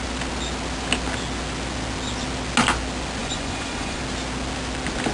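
A single sharp computer-keyboard key click about two and a half seconds in, with a fainter click about half a second in, over a steady low hum.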